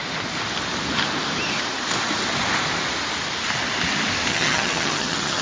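Small Gulf of Mexico waves breaking and washing ashore: a steady rush of surf mixed with wind buffeting the microphone.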